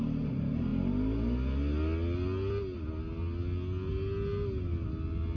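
Stock 2019 Yamaha R3's 321 cc parallel-twin engine accelerating hard under full throttle. Its revs climb, fall sharply at an upshift about three seconds in, climb again and fall at a second upshift about five seconds in, then hold. It is heard from inside the rider's helmet.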